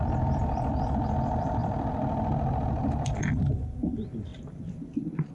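Small boat motor running steadily, then cutting off about three and a half seconds in. Scattered light clicks and knocks of a fishing reel being handled follow.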